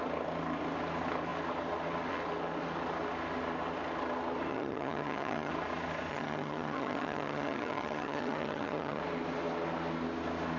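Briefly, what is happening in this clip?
Helicopter flying overhead with a load slung on a long cable, its rotor and engine running steadily.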